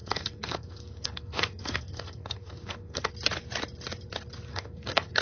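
A deck of tarot cards being overhand-shuffled by hand: a quick, uneven run of light clicks and taps as packets of cards drop onto the pile in the other hand.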